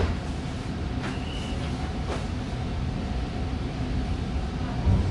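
Alstom Citadis light rail train running slowly through an underground station, heard from inside the car: a steady rumble of wheels and motors, with a short high tone about one and a half seconds in and a low thump near the end.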